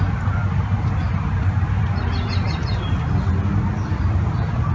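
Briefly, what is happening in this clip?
Outdoor ambience.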